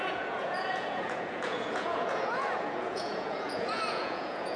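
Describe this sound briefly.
Basketball game on a hardwood gym floor: the ball bouncing, with many short high sneaker squeaks and players and spectators calling out, all echoing in a large gym.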